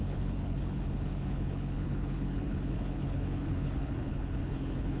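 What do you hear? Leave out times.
Motorcycle engine running steadily while riding, over a constant rush of wind and road noise. The engine note steps to a different pitch several times, as speed or gear changes.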